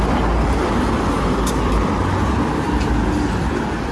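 City street traffic: a low engine rumble from passing vehicles, loudest in the first two seconds and then easing, over general street noise, with a brief click about halfway through.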